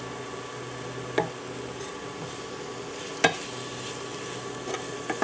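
Chicken of the woods mushroom pieces sizzling in olive oil in a pan while being stirred, with two sharp knocks against the pan about one and a half and three and a half seconds in.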